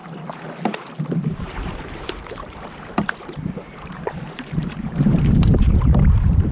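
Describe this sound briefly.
Double-bladed kayak paddle dipping and pulling through calm water: irregular splashes, drips and light knocks of the blades.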